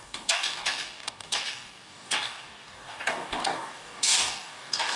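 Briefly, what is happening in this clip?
Canvas stretching equipment at work: a string of sharp clacks and knocks.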